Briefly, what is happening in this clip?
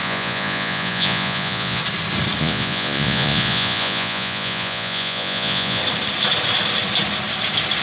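Ashok Leyland tipper truck's diesel engine running steadily as the hydraulic hoist tips the body, with a thin high whine.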